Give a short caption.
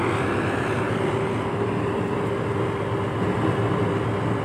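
Komatsu PC120-5 hydraulic excavator working, its diesel engine running steadily with a constant whine, while it loads soil into a dump truck.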